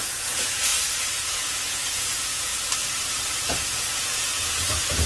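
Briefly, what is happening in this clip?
Pork pieces sizzling as they are sautéed with onion and tomato in a wok, a steady frying hiss. A metal ladle scrapes and clinks against the wok as the meat is stirred.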